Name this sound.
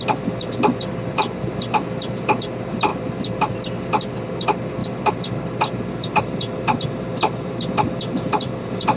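pocket watch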